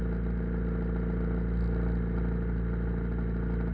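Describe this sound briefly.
Land Rover 300Tdi turbodiesel engine running steadily, heard from on the bonnet.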